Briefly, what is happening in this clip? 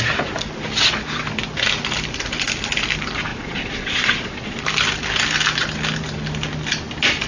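Paper and plastic packaging sleeves crinkling and rustling as they are handled.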